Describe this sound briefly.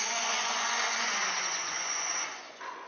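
Quadcopter with SunnySky 2212 980 kV brushless motors and HQProp carbon-mix propellers in flight, a steady buzzing hum whose pitch wavers up and down as the motor speeds change.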